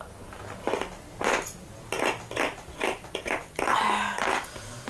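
Eating noises from a plate of instant noodles: a fork and spoon scraping and clicking on a plastic plate along with chewing, heard as a string of short, sharp noises, roughly two a second, starting about a second in.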